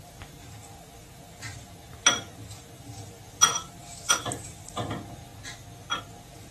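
A spatula stirring thick charcoal-gelatin paste in a bowl, knocking against its side: about half a dozen light clicks and knocks, starting about two seconds in.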